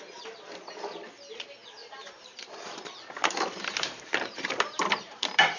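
Knocks, clunks and rustling from handling a homemade videoke speaker cabinet as it is turned over to show its underside. The knocks come mostly in the second half.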